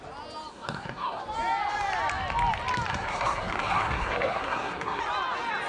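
Several voices shouting and calling over each other at a football match, with one sharp thud of a ball being kicked about half a second in; the shouting swells shortly after and carries on until near the end.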